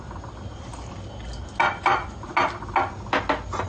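A hand mixing flour dough in a glass bowl, clicking sharply against the glass about eight times in the second half.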